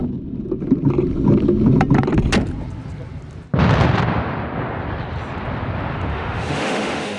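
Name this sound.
building demolition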